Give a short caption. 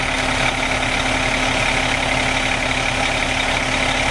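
A fire engine's Caterpillar C-13 diesel idling in a steady drone, with a steady higher hum over it.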